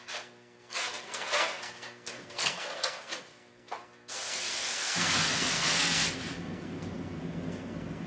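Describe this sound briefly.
Steady electrical hum from the hot-wire foam cutter's power supply, with a few faint clicks.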